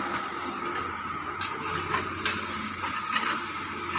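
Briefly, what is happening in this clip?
Doosan DX140 wheeled excavator working: its diesel engine runs under load.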